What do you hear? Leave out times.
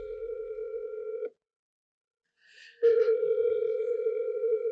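Telephone ringback tone of an outgoing call ringing at the other end.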